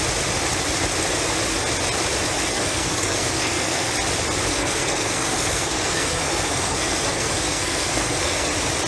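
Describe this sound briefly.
Waterfall: a steady, unbroken rush of falling water.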